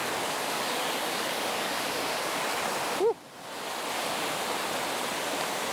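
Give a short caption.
McKenzie River rapids rushing steadily over rocks.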